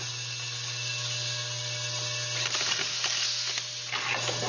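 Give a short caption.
Automatic screw feeder working with an electric inline screwdriver: a steady low hum from the feeder unit, three loud bursts of air hiss as screws are blown down the clear feed tube, and shorter whirs and clicks of the screwdriver driving screws into a plastic part.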